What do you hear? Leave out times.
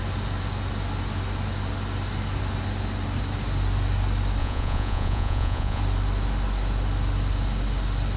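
Diesel engines of an Alstom Régiolis bi-mode regional train running steadily while the train stands at the station, a continuous low hum.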